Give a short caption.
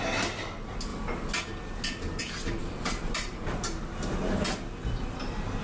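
Irregular sharp clinks and clatter of dishes and utensils in a busy breakfast restaurant, over a steady background din.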